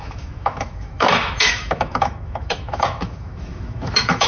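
Hand tools clicking and clanking irregularly as a 10 mm socket works loose the bolts holding a plastic air-deflector panel behind a car's front bumper, with the loudest knocks a little over a second in.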